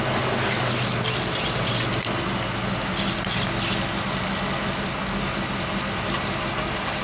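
Engine of a 1956 Ford F-100 idling steadily, heard from inside the cab, with a sharp click about three seconds in.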